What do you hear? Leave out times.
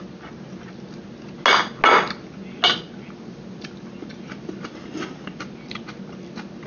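Mealtime sounds.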